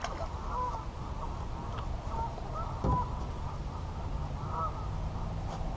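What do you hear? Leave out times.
Geese honking over and over, short calls through the whole stretch, over a low steady rumble.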